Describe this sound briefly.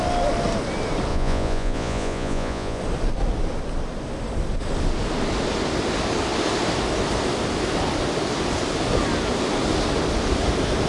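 Steady rush of wind-driven surf and breaking waves.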